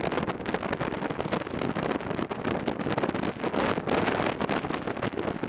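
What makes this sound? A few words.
wind noise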